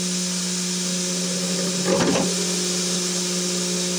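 3018 CNC mill's spindle running with an end mill cutting aluminium: a steady hum with a hiss above it. About two seconds in comes a brief, louder, rougher burst, the kind of chatter the cutter makes when it goes back into the cut.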